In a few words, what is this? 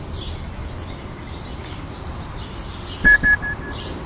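bird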